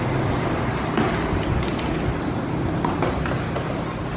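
A few light plastic clicks and knocks as a toddler handles the lid of a clear plastic food box on a wooden floor, over a steady low room hum.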